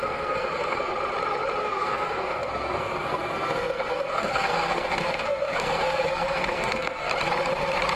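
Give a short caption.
Axial SCX10 II RC crawler's electric motor and geared drivetrain whining steadily, heard from a camera mounted on the truck, its pitch rising and falling with the throttle.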